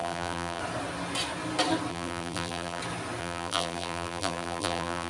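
A perforated metal spatula stirring fish in yellow broth in an aluminium wok, clinking sharply against the pan about eight times at an uneven pace. A steady hiss runs underneath.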